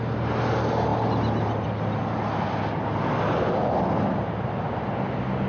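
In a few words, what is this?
diesel locomotive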